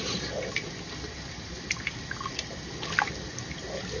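Wooden spoon stirring a thick cream and Parmesan sauce in an electric pressure cooker's pot: faint wet squishing with a few small scattered ticks of the spoon.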